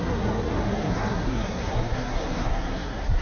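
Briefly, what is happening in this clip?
Wind buffeting the microphone over the steady wash of surf on a shingle beach.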